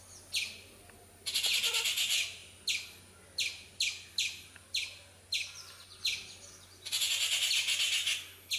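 Bird calls: two harsh, rapid rattling chatters about a second long, about one and a half seconds in and again near the end, with a string of short, high, downward-sliding chirps repeated every half second or so between them.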